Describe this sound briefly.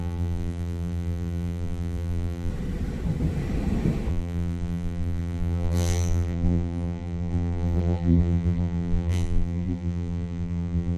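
Class 460 electric multiple unit running at speed, heard through an open window: a steady rumble of wheels on rail with rushing air, and a handful of sharp clacks as the wheels pass over rail joints or points.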